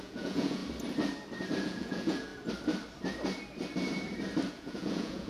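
Footsteps of a marching column on an asphalt road, shoes clacking and scuffing in step with a regular beat about twice a second.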